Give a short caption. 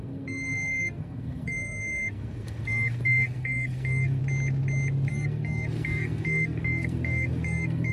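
2007 Toyota FJ Cruiser's seat belt reminder chime going off while the vehicle is moving with the belt unbuckled.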